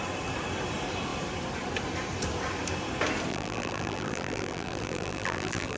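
Street food stall ambience: a steady rush of noise with scattered sharp clinks and clatters, like cooking utensils, in the second half.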